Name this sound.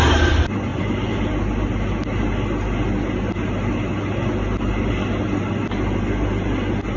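rumble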